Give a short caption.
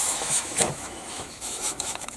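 Paper pages of an instruction booklet being turned and rubbed by hand: a few brief rustles and swishes.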